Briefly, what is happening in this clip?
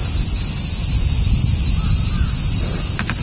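A steady, high-pitched chorus of insects droning throughout, with faint scattered taps and clicks of a knife on a wooden cutting board and diced peach being handled.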